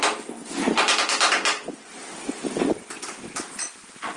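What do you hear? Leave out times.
A steel trowel scraping and tapping against wet cement mortar and the concrete floor, in an irregular run of scrapes and sharp knocks.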